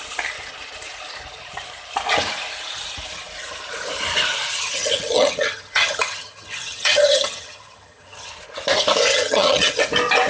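Chicken frying with a low sizzle in a steel kadai. A spatula then scrapes and clinks against the pan in quick strokes as the chicken is stirred into the masala, with two sharp clinks near the middle.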